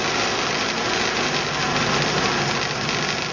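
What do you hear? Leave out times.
Race car engines running.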